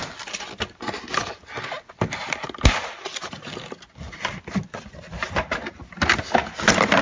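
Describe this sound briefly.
Hands unpacking a plastic toy car from its cardboard box: scattered rustling and sharp clicks and snaps of plastic and cardboard.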